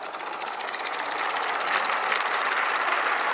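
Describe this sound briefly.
Small live-steam garden-railway locomotive (16mm scale, 32mm gauge) chuffing rapidly, with its wagons and coach rolling over the rails.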